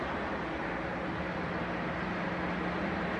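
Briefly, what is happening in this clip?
Steady low hum and rumble of running machinery.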